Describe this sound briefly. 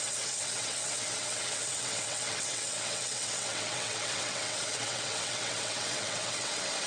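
Delta bench belt sander running, with a wooden comfort-bird blank pressed against the moving belt to round it off. The rasp of wood on the abrasive grows louder at times over the steady motor noise.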